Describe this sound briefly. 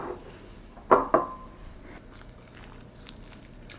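Rice paddle scooping and stirring cooked pot rice in an enamelled cast-iron pot, with soft scraping throughout.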